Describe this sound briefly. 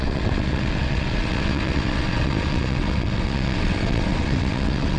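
Car engine running steadily while driving, over a constant rush of tyre and wind noise.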